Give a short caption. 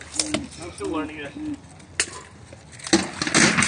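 Rattan swords striking shields and armor in SCA armored combat: short bursts of sharp cracks and clanks.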